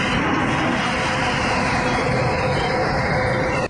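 Sukhoi Su-25 attack jet firing a salvo of rockets from under its wing, heard over the jet's own noise: a loud, steady rushing noise that cuts off abruptly near the end.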